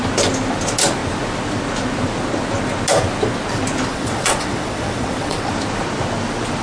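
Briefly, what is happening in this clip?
Irregular sharp metallic clicks and taps of a metal transfer tool against the latch needles of a double-bed knitting machine as stitches are moved by hand for cables.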